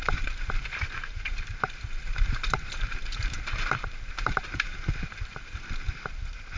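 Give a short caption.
Mountain bike riding fast down a rough, rocky dirt trail: a constant low rumble from the tyres and frame over the ground, with frequent sharp clacks and rattles as the bike hits rocks and roots.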